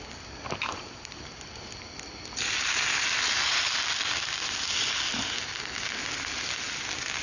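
Soy sauce sizzling on a hot iron griddle as it is put on grilling rice balls (yaki onigiri). The sizzle starts suddenly about two and a half seconds in and keeps going. Before it there are only a few faint crackles.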